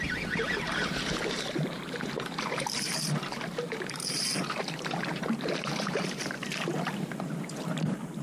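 Bay water splashing and lapping close by as a small fish is reeled in and lifted from the surface, with scattered short splashes and ticks. Two brief high hisses come about two and a half and three and a half seconds in.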